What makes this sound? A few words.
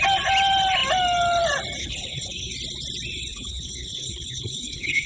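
rooster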